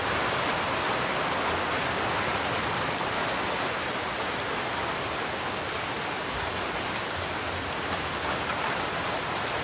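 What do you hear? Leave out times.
Steady rain falling on tree leaves: an even hiss with scattered drop ticks.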